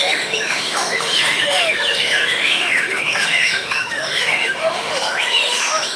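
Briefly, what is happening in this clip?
Many caged songbirds singing at once in a songbird contest, a dense overlapping stream of whistles, chirps and trills with no pause.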